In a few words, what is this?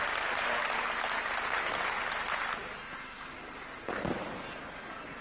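applause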